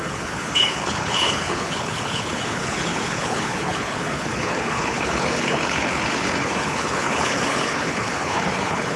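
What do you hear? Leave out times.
Steady street traffic noise, slowly growing a little louder, with a few brief faint sounds rising above it now and then.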